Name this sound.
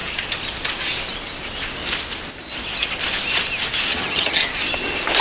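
bird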